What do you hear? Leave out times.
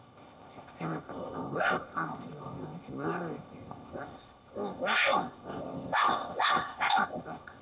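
Australian cattle dog (blue heeler) puppies play-growling and barking as they wrestle. Low growls come first.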